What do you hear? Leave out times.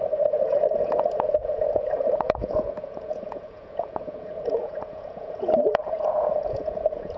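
Muffled underwater noise picked up by a camera held below the surface: a steady droning rush of water with gurgles and low whooshes as the water moves.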